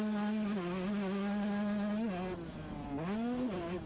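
Husqvarna TC125 125cc single-cylinder two-stroke motocross engine held at high revs for about two seconds, then dropping and swooping up and down twice in quick throttle blips near the end.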